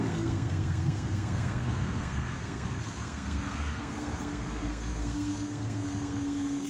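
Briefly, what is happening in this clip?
Steady road-traffic and vehicle-engine noise, with scattered light clicks of small metal engine parts being handled.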